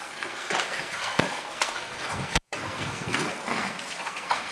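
Seawater sloshing and splashing among granite boulders in a rock grotto, with a few knocks from the handheld camcorder. The sound cuts out completely for a moment about two and a half seconds in.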